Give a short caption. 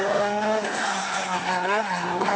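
Alpine A110's rear-mounted four-cylinder engine revving up and down as the car is driven hard through a slalom, the engine note rising and falling with each turn.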